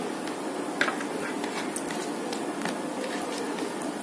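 Fingers mixing and squishing boiled rice with dal on a plate, with a few light clicks against the plate, the sharpest about half a second in.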